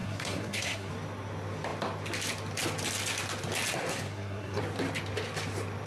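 Irregular crackles and clicks of kitchen handling over a steady low hum, as whole spices are added to a pot of goat trotters in water.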